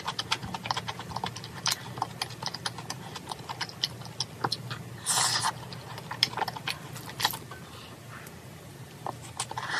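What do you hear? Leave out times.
Close-miked eating: a steady run of soft wet chewing clicks as rice mixed with braised chicken is eaten from a bowl with a spoon.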